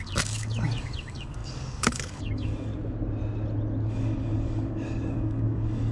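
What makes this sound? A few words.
bird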